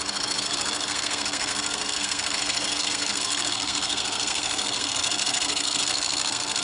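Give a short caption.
Wood lathe spinning a large pippy oak disc.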